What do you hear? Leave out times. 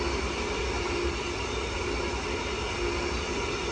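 Freight train of tank wagons rolling past on the rails.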